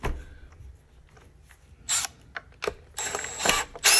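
A few scattered clicks and short rattles of handling, then a cordless power driver starts near the end and runs with a steady whine, backing out a screw.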